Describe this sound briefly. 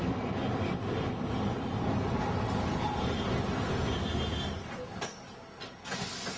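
Old-style electric tram running along its tracks: a steady rumble with scattered wheel-and-rail clicks.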